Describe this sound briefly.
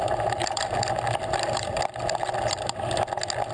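Engine of an off-road vehicle running steadily at an even pitch while driving over a rough dirt trail, with frequent rattles and knocks from the bumps.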